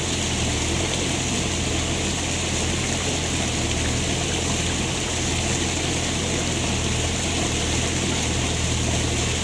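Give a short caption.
Steady rushing of water with a low rumble underneath, unchanging throughout.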